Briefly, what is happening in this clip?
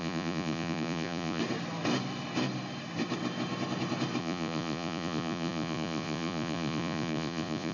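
The diesel engine of a Valtra pulling tractor idles with a fast, pulsing beat through its open exhaust stack and is revved in short bursts now and then, each blip sending up heavy smoke.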